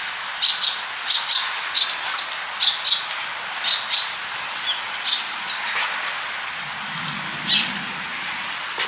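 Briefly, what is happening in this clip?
A stream flowing steadily.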